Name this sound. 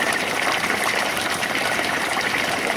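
flowing water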